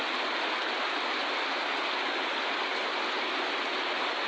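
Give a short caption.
Heavy typhoon rain pouring down steadily: an even, unbroken hiss with no letup.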